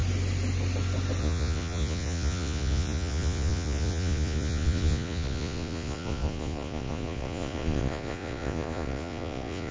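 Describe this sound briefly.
Subaru's engine and tyres heard from inside the cabin while driving slowly, a steady low drone over road noise.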